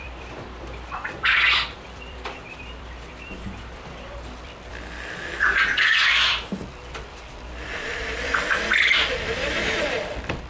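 Coturnix quail calling from their cages in three loud, harsh bursts, about one and a half seconds in, about six seconds in and near the end.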